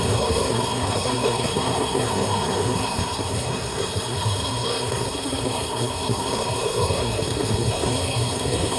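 Gas stove burner flame hissing steadily with a low hum, cutting off abruptly about nine seconds in.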